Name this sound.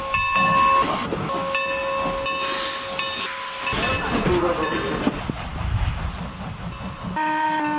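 steam locomotive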